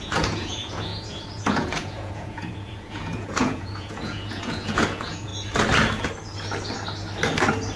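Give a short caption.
Caged European goldfinches fluttering and calling now and then over a steady low hum, with scattered short knocks.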